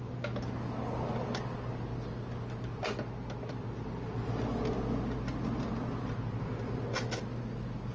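Scattered sharp clicks and knocks as a Tecumseh recoil starter housing is set onto the mower engine and shifted into place, the loudest nearly three seconds in, over a steady low hum.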